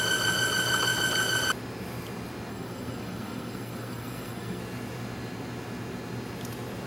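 Norton engine turning on an electric-motor-driven spintron test rig, giving a steady high whine over a low hum. About one and a half seconds in, the whine cuts off abruptly and only a low steady hum remains.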